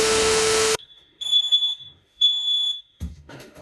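About a second of loud TV-static hiss with a steady test tone, which cuts off. Then a ceiling smoke alarm sounds high-pitched beeps, each about half a second long, roughly once a second, with a dull thump between them near the end.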